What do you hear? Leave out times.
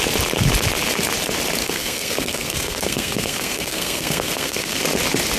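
Steady rain falling: a continuous hiss with many separate drops landing close by as sharp ticks, and now and then a dull low thud.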